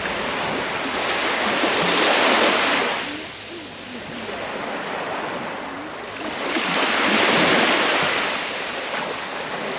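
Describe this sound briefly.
Small waves breaking and washing up a sandy beach.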